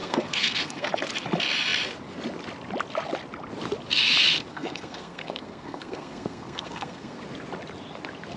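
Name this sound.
fish splashing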